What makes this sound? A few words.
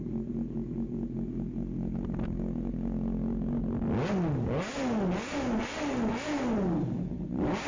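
motorcycle engine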